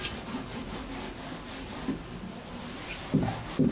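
A handheld whiteboard eraser rubbing across a whiteboard, wiping off marker writing. Two short soft knocks come near the end.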